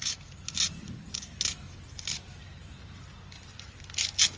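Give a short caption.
Small red onions being peeled and cut with a curved iron hand blade: short, crisp scrapes and snips of the blade through papery skin and flesh, coming irregularly.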